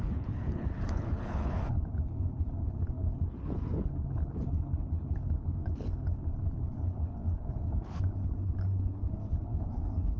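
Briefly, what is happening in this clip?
Steady low rumble of wind on the microphone and tyre noise while riding an electric scooter, with a few short clicks.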